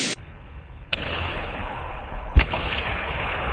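A few sharp knocks over a steady hiss: a horsebow shot and a padded arrow striking a sword blade. The loudest knock comes a little under two and a half seconds in.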